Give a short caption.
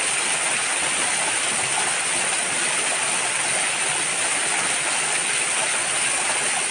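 Waterfall pouring steadily, a constant rush of falling water, with a steady high-pitched hiss over it.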